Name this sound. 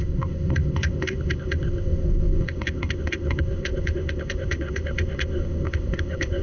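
ticking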